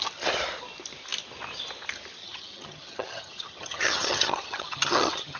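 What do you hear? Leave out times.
Eating by hand from steel plates: fingers mixing rice and fish curry and scraping across the metal, with chewing of a mouthful.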